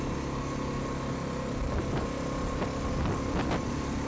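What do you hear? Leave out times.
Yamaha Grizzly 660 ATV's single-cylinder four-stroke engine running steadily under way.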